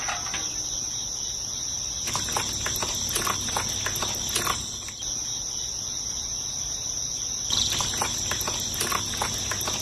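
A steady high-pitched insect trill, with scattered light clicks and taps as wet concrete is worked by hand among small gravel.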